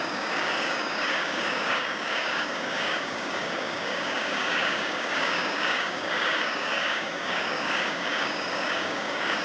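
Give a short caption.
Handheld gas torch burning with a steady loud hiss, its flame played on the hot cylinder of a running Stirling engine.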